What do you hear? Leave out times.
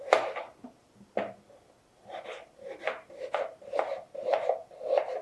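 Kitchen knife slicing through an onion onto a plastic cutting board.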